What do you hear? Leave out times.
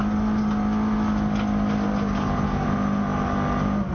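Ford Escort Mk II rally car's engine at full throttle, heard from inside the cabin, its pitch repeatedly dropping and climbing again with gear changes and lifts.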